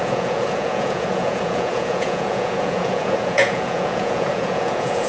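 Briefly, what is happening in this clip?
Plastic spice jars shaken over a pot, a run of quick, even ticks of spice falling.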